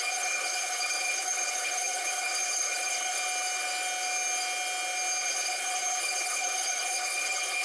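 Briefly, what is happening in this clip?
CNC router spindle running with a steady high whine at several pitches while its bit carves grooves into a wooden board, over an even cutting hiss.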